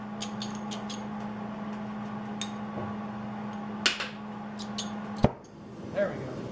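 Several sharp metallic clicks and taps over a steady electrical hum. About five seconds in there is a loud click and the hum stops.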